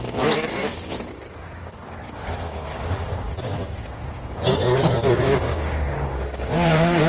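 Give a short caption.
Gas string trimmer (weed eater) engine revving up and down as it cuts thick grass and weeds.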